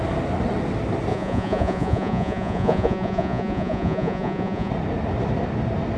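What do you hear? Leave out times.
Taipei Metro C301 train heard from inside the passenger car while running at speed: a steady rumble and rush of wheels on rail.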